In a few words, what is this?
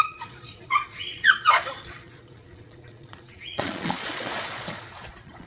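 dog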